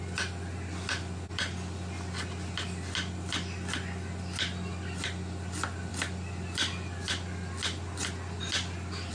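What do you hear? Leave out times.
Chef's knife slicing fresh ginger on a cutting board.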